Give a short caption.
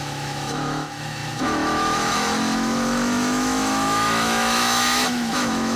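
Renault Clio 172's 2.0-litre four-cylinder engine, heard from inside the cabin, driven hard on a race track. The revs climb steadily and drop sharply at several upshifts.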